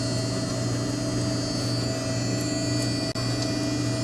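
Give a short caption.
Home-built coffee bean roaster running.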